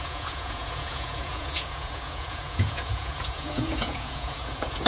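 Rice and vegetables sizzling gently in oil in an aluminium pressure cooker pan over a gas flame, a steady hiss with a low rumble beneath it and a few faint knocks.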